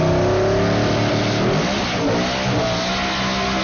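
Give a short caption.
Twin-turbo LS-swapped Chevrolet OBS Silverado doing a burnout: the engine is held at high revs and rises slowly in pitch while the rear tires spin with a steady hiss.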